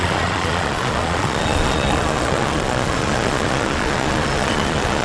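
Steady traffic noise from a busy main road, with cars, trucks and auto-rickshaws passing.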